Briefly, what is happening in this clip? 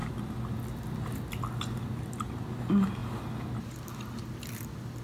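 Close chewing and biting of toasted raisin bread: crunchy bites and small wet mouth clicks scattered through, over a steady low background hum.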